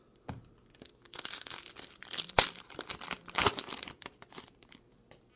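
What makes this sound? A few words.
card pack wrapper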